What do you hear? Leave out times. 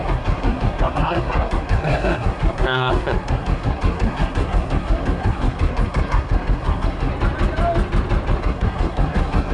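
Boat engine running steadily under way, a low sound with a fast, even pulse.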